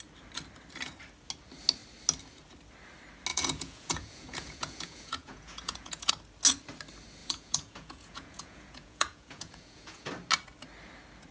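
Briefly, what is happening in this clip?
Small ratcheting wrench clicking in short, irregular spells, with light metal clinks, as a nut is tightened on a threaded rod to pull a rocker arm shaft out of a cylinder head.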